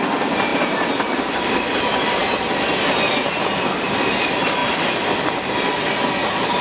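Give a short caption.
Freight train cars, covered hoppers among them, rolling past close by: a steady, loud rumble and clatter of steel wheels on the rails, with a faint thin squeal of the wheels running under it.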